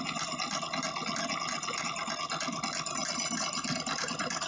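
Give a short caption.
Mamod and Wilesco live-steam model engines running, with a rapid, steady clatter and a hiss as they drive the belts, line shafting and miniature workshop machines.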